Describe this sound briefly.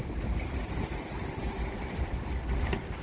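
Scania OmniCity bus driving, heard from inside the saloon: steady engine and road rumble with a faint whine from the ZF automatic gearbox and a few light rattles.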